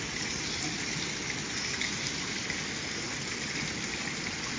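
Steady water noise from a swimming pool's surface close to the microphone: small splashes and lapping with no distinct strikes.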